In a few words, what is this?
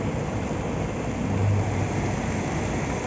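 rain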